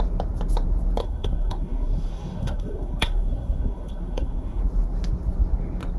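Soft, irregular clicks and taps from a person signing, over a faint low hum; one sharper click a little past three seconds in.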